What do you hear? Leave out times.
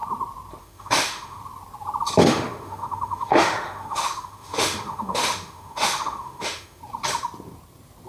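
Honor guard rifle drill.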